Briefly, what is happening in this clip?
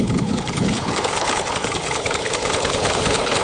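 1-inch scale ride-on miniature trains running on their track, a small live steam locomotive among them.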